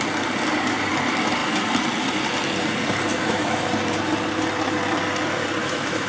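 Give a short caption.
TT-scale model train running.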